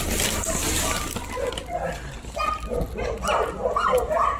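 Dogs barking and yipping in short repeated barks that come thicker from about three seconds in, with a rustling hiss at the start.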